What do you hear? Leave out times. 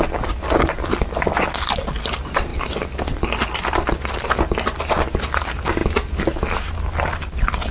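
A person biting and chewing a seaweed-wrapped gimbap roll, crunching in quick, irregular crackles.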